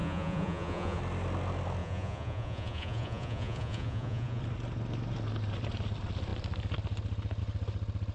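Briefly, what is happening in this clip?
Single-cylinder ATV engine running while riding.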